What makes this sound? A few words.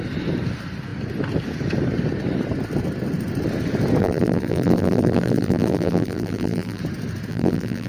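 street ambience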